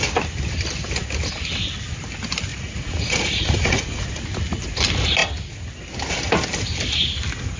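A silicone spatula scraping and tapping on toasted bread and a plastic plate: scattered soft clicks and scrapes, the loudest about five seconds in, over a faint steady outdoor background.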